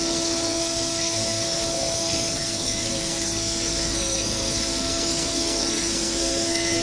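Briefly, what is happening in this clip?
CNC milling machine spindle turning at about 20,000 rpm while an insert end mill cuts a workpiece dry: a steady hiss with a steady hum tone.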